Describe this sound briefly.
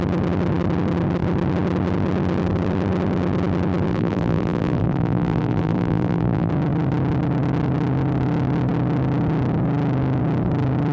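DJI Phantom quadcopter's electric motors and propellers, heard from its onboard camera: a steady, loud hum whose pitch shifts slightly with the throttle a few times.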